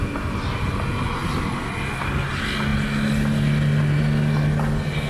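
Road traffic: a steady low rumble of passing vehicles, with one motor vehicle's engine hum growing louder about halfway through and staying strong.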